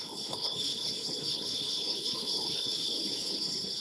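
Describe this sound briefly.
Insect chorus: a steady, high-pitched, fast-pulsing buzz.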